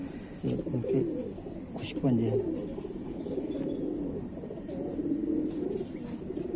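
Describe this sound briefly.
Domestic pigeons in a loft cooing continuously, a low wavering murmur of many birds, with a few higher chirps.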